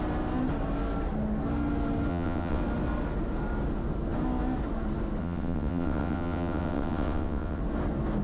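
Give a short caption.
Vauxhall 2.0-litre rally car engine driven hard, its note climbing under acceleration and dropping back several times at gear changes or lifts, over a steady low rumble of road noise.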